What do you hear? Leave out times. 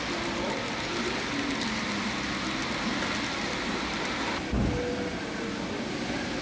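Steady background noise of a large hall.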